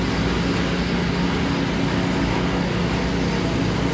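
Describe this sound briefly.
Steady low hum of road traffic.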